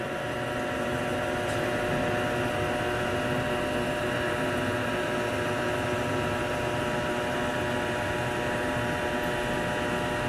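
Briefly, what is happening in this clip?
P&H WP12 welding positioner's electric drive motors and gearing making a steady whine as the heavy table is power-tilted. Several sharp clunks come as the drive starts and stops, and the whine changes after each.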